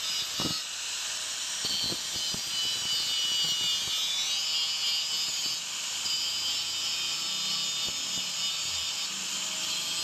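Angle grinder's cutting disc grinding into the steel magneto rotor of a Yamaha Mio, cutting back the ignition pulser bump: a steady high whine with a harsh rasp of abrasive on metal.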